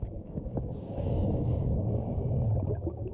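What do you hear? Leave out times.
Scuba divers' regulator breathing and exhaled bubbles heard underwater through a camera housing: a steady muffled low rumble.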